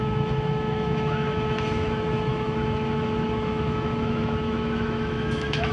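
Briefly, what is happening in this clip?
Emergency vehicle sirens arriving.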